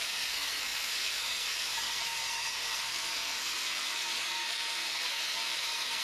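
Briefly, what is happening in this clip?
Band sawmill running steadily: the motor and band blade give a constant hiss with a thin steady whine.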